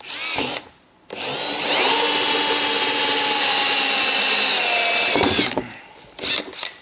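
Cordless drill driving a hole saw through a rock guard panel to round off a corner. After a brief start, it spins up and runs steadily for about four seconds, then winds down. A few sharp clicks follow.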